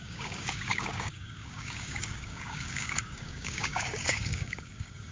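Shallow water splashing and sloshing irregularly as people wade through a flooded field and drag a fine-mesh net through it, with many small crackles and splashes.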